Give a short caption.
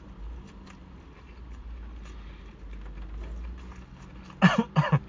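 Soft chewing and light clicks of chopsticks on a plastic bento tray.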